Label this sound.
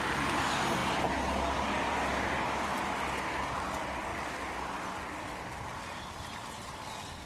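car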